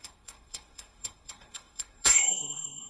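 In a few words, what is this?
timer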